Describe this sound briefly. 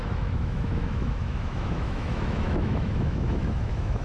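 Steady wind rumble on the microphone of a moving bicycle.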